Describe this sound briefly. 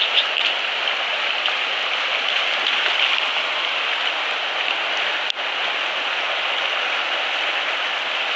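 Mountain stream rushing steadily over rocks and through rapids.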